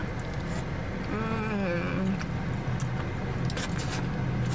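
Eating sounds in a car: chewing and chopsticks clicking against a plastic takeout container, with a short falling "mmm" of enjoyment about one and a half seconds in. Under it runs the steady low hum of the car's running engine and air conditioning.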